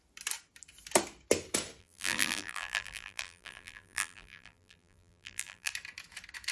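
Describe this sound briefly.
Diecast metal toy cars being handled over a plastic storage box full of more cars: small doors clicking open and shut and metal bodies clattering against one another, in irregular bursts of clicks with quieter gaps between and a few louder knocks.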